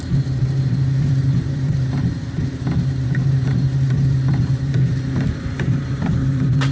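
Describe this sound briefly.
Prusa i3 3D printer's stepper motors driving the axes through a dry run without filament: a steady low whine that shifts pitch now and then, with a few sharp ticks.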